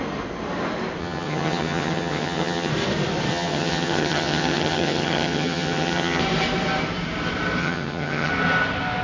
Sound effects > Vehicles
Airplane fly-over from a residential home near the airport.